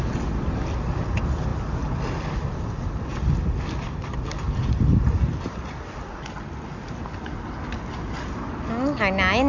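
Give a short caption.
Low, steady engine rumble of a passing motor.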